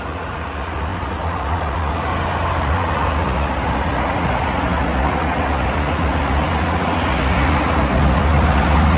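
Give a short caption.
Street traffic noise: a steady motor-vehicle rumble that grows gradually louder.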